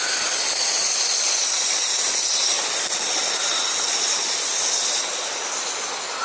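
Steady hissing from a Bushbox XL wood stove fire burning under a titanium cup of water being brought to the boil. It is loudest in the first few seconds and eases slightly later on.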